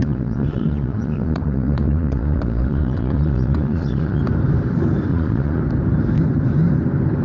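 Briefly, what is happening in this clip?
Car driving along a road, with steady engine and tyre rumble heard from inside the cabin.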